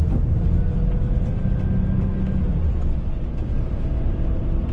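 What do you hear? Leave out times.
Volvo B9R coach's diesel engine and road noise heard from the driver's seat at cruising speed: a steady low rumble with a faint engine tone that drifts slightly in pitch.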